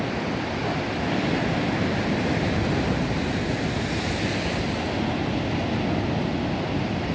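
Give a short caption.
Black Sea surf breaking along a rocky shore: a steady wash of waves.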